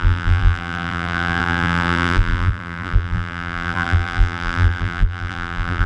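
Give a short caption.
Go-kart motor heard onboard at race pace, its pitch rising and falling as the kart speeds up on the straights and slows for the corners. Low buffeting rumble from wind and vibration on the microphone comes and goes over it.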